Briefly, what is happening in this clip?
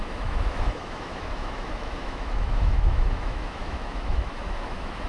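Handheld gas blowtorch burning with a steady hiss.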